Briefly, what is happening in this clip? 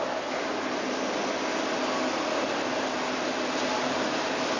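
Mazak Integrex 200SY CNC turning and milling centre running a program.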